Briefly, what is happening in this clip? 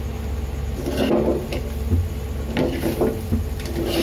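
A spoon scraping and knocking against a metal kadai while stirring bitter gourd fry.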